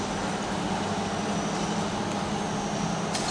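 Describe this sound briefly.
Automatic top-and-side labeling machine running: a steady mechanical hum from its conveyor and drive motors, with a few brief high hisses.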